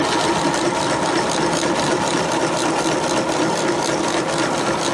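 3D-printed model outboard motor running on its small electric motor, a steady whir of the motor and its printed drive-line gears turning the prop shaft.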